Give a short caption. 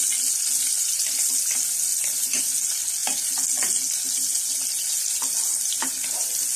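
Sliced onion sizzling in hot soybean oil in a nonstick saucepan, with a steady frying hiss, while a wooden spoon stirs it and knocks against the pot now and then.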